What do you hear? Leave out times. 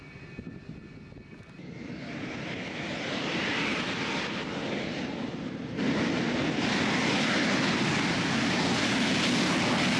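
Lockheed F-104 Starfighter's J79 turbojet whining steadily at low power.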